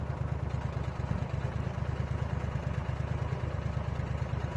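Tour boat's engine running steadily while the boat moves along: a low, even hum with a fast regular beat.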